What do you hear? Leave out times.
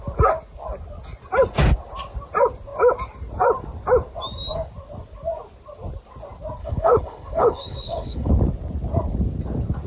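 Working sheepdog barking at penned sheep in short runs of two to five barks with pauses between.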